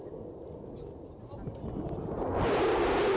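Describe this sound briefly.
F-16 fighter jet passing low and climbing away.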